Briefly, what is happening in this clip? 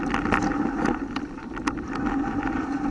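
Mountain bike rolling downhill on a dirt trail strewn with dry leaves: a steady rumble of tyres and wind, broken all the way through by quick clicks and knocks as the bike rattles over bumps.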